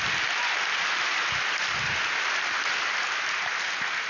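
Audience applauding, a steady clapping that eases slightly near the end.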